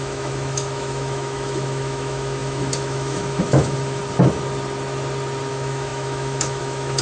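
Handling noise from hands tugging telephone wires through an Amphenol RJ21 insertion tool: a few faint ticks and two sharp knocks about three and four seconds in, over a steady background hum.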